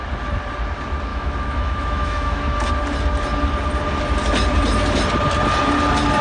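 2TE116 diesel locomotive approaching, its diesel engines droning with a steady high whine and growing steadily louder. Wheel clicks over the rail joints come in about halfway through.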